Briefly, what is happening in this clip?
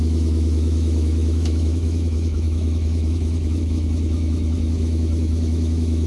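Pontiac G8 with a new exhaust.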